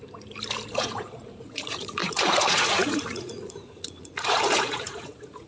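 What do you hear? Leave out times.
A large hooked fish thrashing at the water's surface close to the bank, splashing in three bursts.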